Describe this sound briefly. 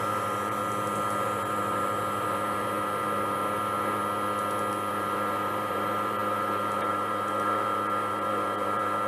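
Steady electrical hum made of several fixed tones, with no other sound.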